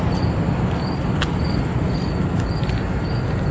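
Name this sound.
cricket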